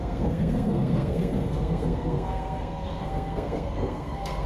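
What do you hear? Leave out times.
SMRT C151B metro train heard from inside the car. The traction motors whine in several tones together, rising in pitch as the train picks up speed, holding.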